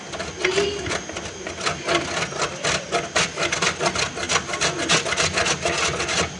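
A freezer-chilled block of homemade mozzarella being rubbed up and down a stainless steel box grater: quick scraping strokes, several a second, starting about half a second in and stopping shortly before the end.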